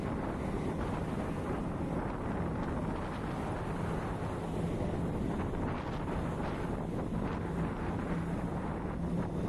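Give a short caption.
Wind rushing over the microphone together with the road and engine noise of a bus travelling at highway speed. A steady low drone runs under it through most of the stretch.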